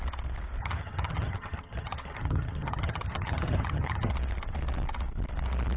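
Mountain bike rolling over a rough gravel dirt road, with a constant clatter of tyres and rattling bike parts over the stones, under a strong, steady rumble of wind buffeting the camera's microphone.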